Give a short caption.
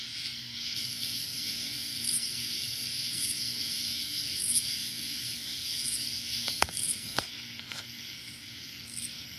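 A chorus of night insects keeps up a steady high buzzing.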